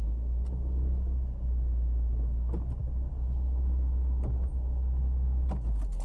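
Volkswagen Passat B1's engine running, heard from inside the cabin as a steady low rumble; it stops about five seconds in, followed by a quick run of clicks and knocks.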